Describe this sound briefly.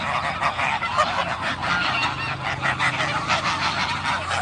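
A flock of domestic geese honking continuously in a dense, overlapping clamour as they crowd the fence to be fed.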